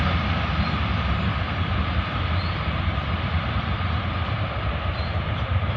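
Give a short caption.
Jet engines of a wide-body twin-engine airliner running loud as it rolls out along the wet runway after touchdown.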